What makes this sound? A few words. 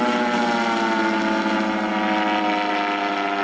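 aircraft engine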